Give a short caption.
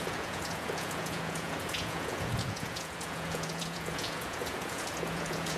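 Steady rain falling on grass, a paved path and puddles, with many close drops ticking sharply through the hiss.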